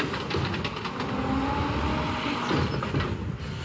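Automated side-loader garbage truck at work: the engine rumbles while the hydraulic arm lifts and tips a bin, with creaking, a faint hydraulic whine and a few sharp clanks.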